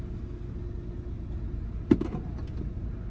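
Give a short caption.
Steady low hum inside a car's cabin.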